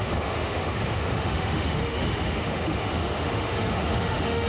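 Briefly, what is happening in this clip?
JR East 651-series 1000-subseries electric train pulling out of the station and rolling past with a steady rumble of wheels on rail.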